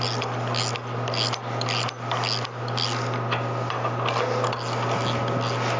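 Ratchet wrench clicking irregularly while bolts on a Wilwood brake caliper and spindle are turned, over a steady low shop hum.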